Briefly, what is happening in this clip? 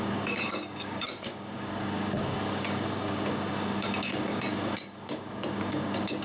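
Sharp metal knocks and clicks of a hammer and tools removing a collet chuck from a lathe spindle, over a steady low machine hum.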